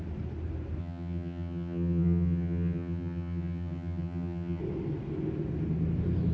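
Low, steady rumble of a motor vehicle, with an engine hum that grows a little louder near the end.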